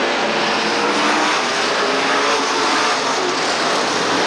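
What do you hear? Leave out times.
Dirt late model race cars' V8 engines running hard at racing speed around a dirt oval, a steady wall of engine noise whose pitch rises and falls as the cars pass and change speed. The sound comes through the hiss and muddiness of an old VHS tape recording.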